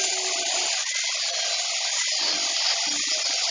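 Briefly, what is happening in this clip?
Electric angle grinder grinding metal off the edge of a metal bracket, a steady high hiss that does not let up.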